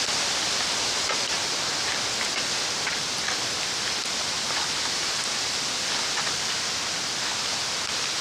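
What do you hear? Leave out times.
Footsteps and the rustle of carried gear on a forest portage trail and bare rock.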